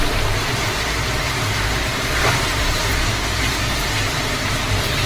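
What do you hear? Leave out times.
Chicken pieces with freshly added masala paste frying in a steel pan: a steady sizzle, with a spatula stirring and scraping through the mix a couple of times, over a steady low hum.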